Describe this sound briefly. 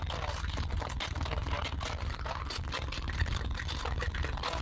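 Very loud deep bass from two 18-inch subwoofers playing inside a Chevy Blazer's cabin: a steady low bass line with crackling noise over it.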